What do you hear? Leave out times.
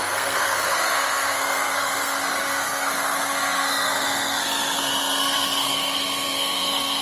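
Hair dryer blowing steadily on freshly painted stones to dry the paint.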